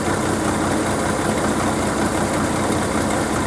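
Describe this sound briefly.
An engine idling steadily.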